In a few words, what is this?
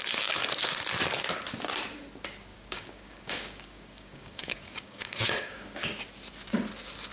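booster pack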